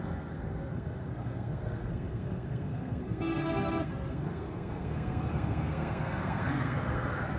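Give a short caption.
Busy street traffic: vehicle engines swelling and fading as they pass, with several short horn toots.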